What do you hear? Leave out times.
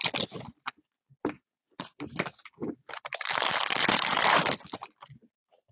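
Plastic foil wrapper of a Donruss soccer trading card pack being torn open and crinkled in two long bouts, with light clicks of cards being handled in between.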